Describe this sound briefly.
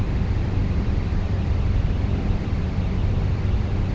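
Steady, quiet background noise: an even hiss with a low hum underneath, unchanging and with no distinct events.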